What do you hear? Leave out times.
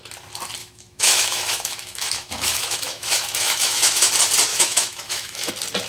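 Handling noises while unpacking a plastic toy gumball machine and its packaging.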